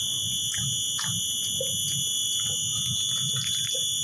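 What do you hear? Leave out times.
A Shih Tzu eating a soft rice meal from a ceramic bowl.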